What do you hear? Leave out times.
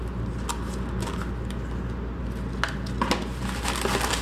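Cardboard takeout box and its paper liner being handled: light clicks and knocks.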